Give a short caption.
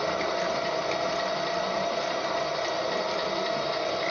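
REX 6590 gear-driven pipe threading machine running steadily, turning a pipe while it is cut off with the carriage-mounted cutter wheel. A constant gear whine with a few faint clicks.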